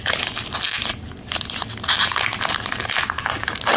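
Foil wrapper of a baseball card pack being torn open and crinkled by hand. The crackling is irregular, with sharper rips about a second in and near the end.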